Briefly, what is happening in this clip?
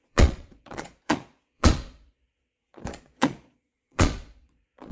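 Rear door of a 1990–1997 Lincoln Town Car being opened and shut repeatedly: a series of sharp clicks and thuds as the latch meets the freshly adjusted door striker bolt and its new bushing, testing whether the door now latches properly.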